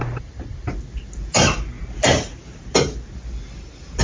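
A man coughing: three short coughs about two-thirds of a second apart.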